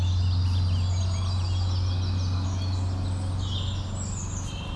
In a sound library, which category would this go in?
Soundscapes > Nature